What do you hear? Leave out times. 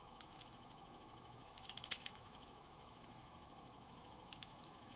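Small plastic building bricks being handled and pressed together: scattered, irregular sharp clicks and snaps, a few much louder than the rest.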